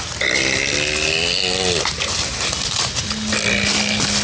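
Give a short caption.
A person voicing a truck engine for a toy dump truck.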